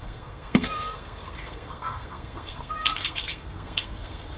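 Chickens clucking with short calls, and a single knock about a second in.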